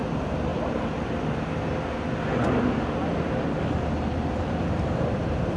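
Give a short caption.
A steady, low engine hum from a running motor vehicle.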